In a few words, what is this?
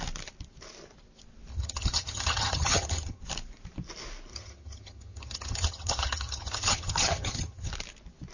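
trading cards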